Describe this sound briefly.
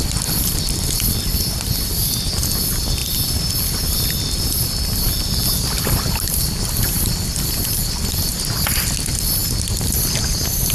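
Wood campfire crackling, with scattered sharp pops over a steady low rumble of burning.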